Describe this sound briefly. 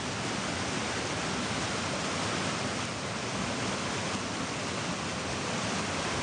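A fast mountain creek rushing as whitewater over boulders in a rocky gorge: a loud, steady roar of water.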